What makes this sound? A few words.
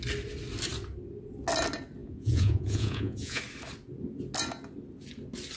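peanuts in jar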